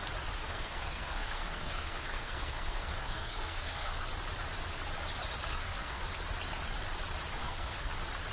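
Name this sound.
bird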